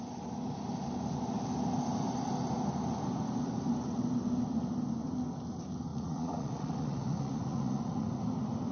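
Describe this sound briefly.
Caterpillar hydraulic excavator's diesel engine running steadily as the machine digs and swings, with a few faint clicks and knocks from the working machine.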